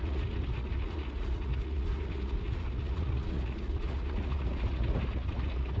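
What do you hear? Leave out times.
Studded bike tyre rolling over rough lake ice, a steady rolling noise, with wind buffeting the microphone.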